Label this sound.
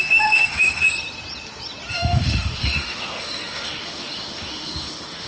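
bird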